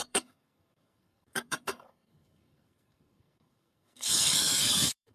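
A power drill boring into a pine block in two separate bursts of just under a second each, a steady hissing whir. Before that, a few light clicks and knocks.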